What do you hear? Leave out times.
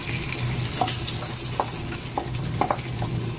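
Chicken pieces sizzling in a pan as thick tomato-and-onion paste is scraped into it from a bowl with a wooden spoon, with about a dozen light knocks of the spoon against the bowl and pan.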